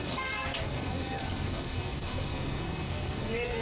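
A vehicle horn toots briefly about half a second in, over steady street noise and a low hum. A short voice rises and falls near the end.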